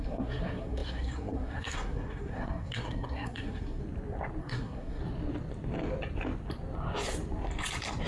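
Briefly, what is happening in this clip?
A person eating instant fried noodles with half-raw bitter gourd.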